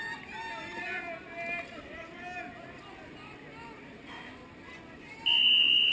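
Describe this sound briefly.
Background voices and water lapping at the pool wall.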